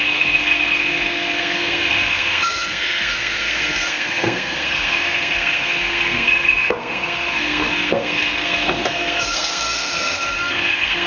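Pendulum cross-cut saw running with a steady high whine, cutting through spruce construction planks twice, each cut lasting about a second and a half. A few sharp knocks come in between the cuts.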